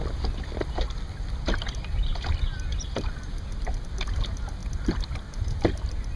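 Small waves slapping against a fishing boat's hull: irregular soft knocks over a steady low rumble of wind on the microphone.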